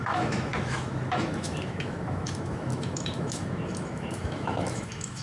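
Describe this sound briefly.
Jackfruit curry in coconut milk bubbling in a non-stick pot.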